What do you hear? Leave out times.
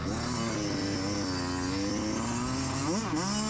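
Kawasaki KX85 two-stroke dirt bike engine running hard under way, its pitch sagging and climbing with the throttle.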